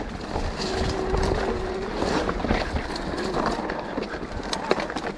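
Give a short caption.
Specialized Turbo Levo electric mountain bike riding down a dirt singletrack: the tyres run over the dirt while the frame and drivetrain rattle and clatter over bumps.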